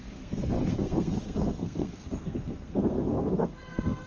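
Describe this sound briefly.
Steady outdoor street noise with a low murmur of voices.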